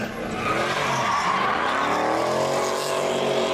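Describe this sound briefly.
Pickup truck doing donuts: the engine revs hard and rises and falls over and over while the rear tyres squeal and spin.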